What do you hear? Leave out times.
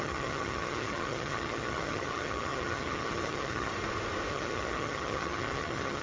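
A steady, even hiss of background room noise with a faint steady hum in it, unchanging throughout, with no distinct knocks or puffs standing out.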